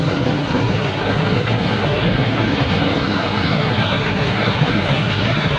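Heavy engine idling steadily amid crowd voices. From about halfway through, a police siren yelps in the background, its pitch rising and falling about three times a second.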